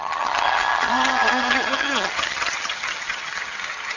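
Applause from the studio audience and judges: steady hand clapping, with voices calling out over it in the first two seconds, tapering off toward the end.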